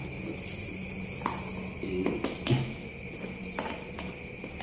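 A few light knocks and taps as a small plastic bucket is handled and lifted, most of them about two to two and a half seconds in, over a steady hiss.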